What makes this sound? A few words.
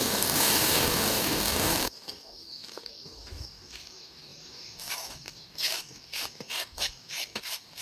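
sizzling, knife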